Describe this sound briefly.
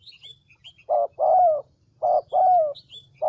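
A decoy spotted dove cooing.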